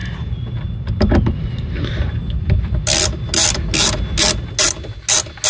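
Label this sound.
ratchet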